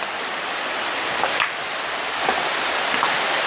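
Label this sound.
running water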